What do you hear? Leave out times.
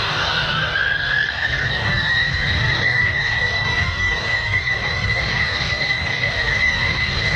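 The four turbofan engines of a Boeing 747-400F freighter at take-off thrust.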